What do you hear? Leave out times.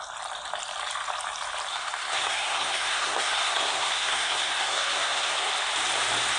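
Shredded-potato balls deep-frying in a pan of hot oil.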